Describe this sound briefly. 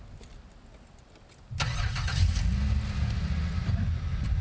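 A few clicks and knocks of a car door.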